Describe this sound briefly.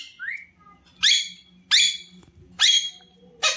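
Alexandrine parakeet giving a run of loud, harsh squawks.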